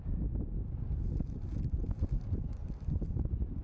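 Wind buffeting the camera microphone: a loud, uneven low rumble, with a brighter hiss joining in from about a second in until shortly before the end.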